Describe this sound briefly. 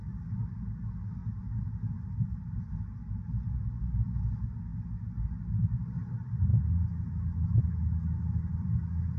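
Car interior road noise while driving at speed: a steady low rumble from the tyres and the road, with irregular knocks and thumps over it.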